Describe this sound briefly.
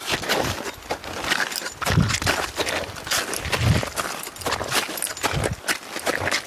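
Crampon-shod boots crunching into firm snow, step after step at an uneven pace, with a few heavier thumping footfalls.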